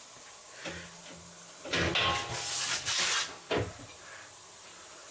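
Car tyre being worked off an alloy rim on a tyre-changing machine by hand: a few knocks and scrapes of the rubber tyre against the rim and machine, the loudest about two seconds in, with a brief low hum about a second in.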